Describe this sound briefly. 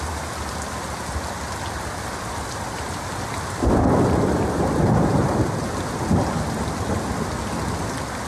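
Heavy rain falling steadily.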